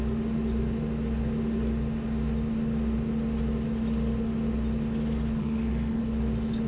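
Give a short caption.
Heavy wrecker's diesel engine running steadily.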